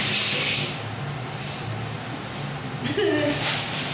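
A plastic bag rustling with a hissing crinkle for the first second, then low room noise. A woman's voice comes in briefly near the end.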